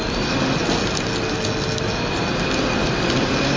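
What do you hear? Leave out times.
Battery-powered brushless RC speed-run car accelerating.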